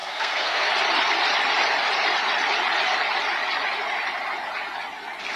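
Audience applauding: the clapping swells up just after the start, holds steady for several seconds and dies away near the end.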